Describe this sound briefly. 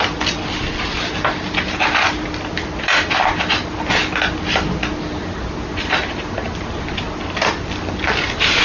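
Scissors snipping through printer paper in short, irregular cuts, with the sheet rustling as it is turned and handled.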